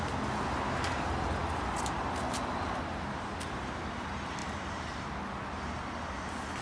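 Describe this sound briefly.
Steady outdoor street ambience: a low, even traffic rumble, with a few faint clicks on top.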